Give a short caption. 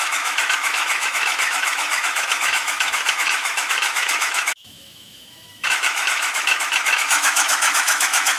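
Small electric toy motor running a model chaff cutter through a rubber-band belt, making a fast, even rattling whir.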